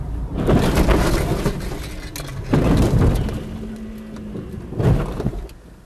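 A car crashing off a snowy road, heard from inside the car: three loud impacts with crunching and scraping, about half a second in, about two and a half seconds in and about four and a half seconds in, over a low rumble of the car.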